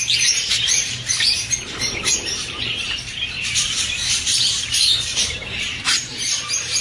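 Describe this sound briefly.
A flock of budgerigars chattering and warbling without a break: a dense mix of quick high chirps, clicks and squeaky notes.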